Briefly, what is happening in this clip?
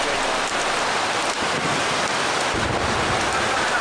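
Steady rush of fast, turbulent river water, with people's voices over it.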